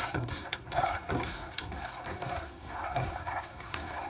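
Peanuts frying in hot oil in a nonstick frying pan, sizzling while being stirred with a silicone spatula in repeated strokes.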